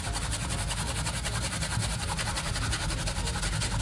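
Raw potato being grated by hand on a stainless steel box grater, in quick, even strokes of about five a second.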